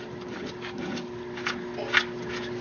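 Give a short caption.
Soft scattered taps and rubbing as a gloved hand reaches up past a car's plastic undertray toward the oil filter, with a few sharper ticks, over a steady faint hum.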